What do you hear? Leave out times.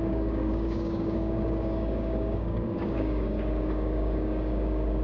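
Kubota KX080-3 excavator's diesel engine running steadily under digging load, heard from inside the cab, with a hydraulic whine that steps up and down in pitch as the boom and bucket move.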